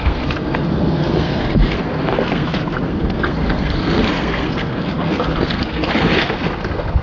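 Paddling a Pelican Cove 100XP kayak: paddle strokes dipping and splashing in the water, over a steady rush of wind on the microphone. One sharp knock stands out about one and a half seconds in.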